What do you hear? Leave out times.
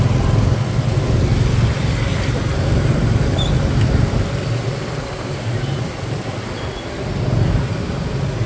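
Street traffic noise: a steady low rumble of passing vehicles that swells and eases.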